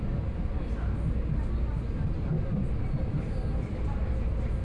Tamsui District, New Taipei City - Tamsui Line (Taipei Metro)
from Zhuwei Station to Tamsui Station, Binaural recordings, Sony PCM D50 + Soundman OKM II
Danshui District, New Taipei City, Taiwan, 2 November, 20:45